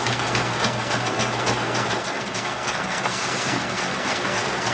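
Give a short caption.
Workplace machinery making something: a loud steady running noise with a low hum.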